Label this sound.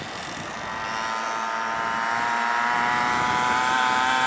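pocket bike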